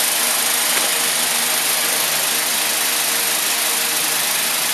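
Steady, even hiss with a faint low hum of a machine running, cutting off abruptly near the end.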